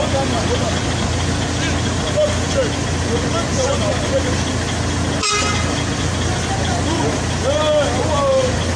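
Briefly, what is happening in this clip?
Phone-recorded street noise.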